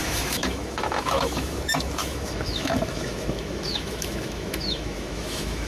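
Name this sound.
food preparation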